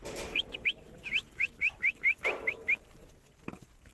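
A bird chirping in a quick run of about ten short, high calls, roughly four a second. Two brief rustling bursts come near the start and in the middle, and a single click comes near the end.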